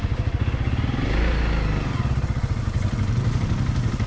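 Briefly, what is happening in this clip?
Single-cylinder dual-sport motorcycle engine running continuously, the revs rising and falling several times, with a few sharp knocks and clatter from the bike over rough trail.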